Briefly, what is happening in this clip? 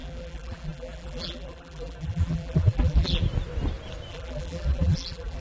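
Birds calling.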